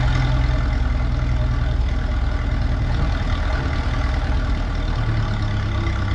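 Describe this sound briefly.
Ferguson T20 tractor engine running steadily, its pitch rising and falling slightly as it works.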